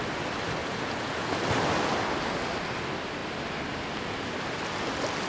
椰油村, Koto island - sound of the waves
At the beach, sound of the waves
Zoom H2n MS +XY
29 October, 21:32